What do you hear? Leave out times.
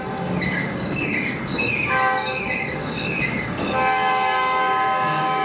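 Freight cars rolling past with a clickety-clack of wheels over the rail joints, while a locomotive air horn sounds in separate blasts.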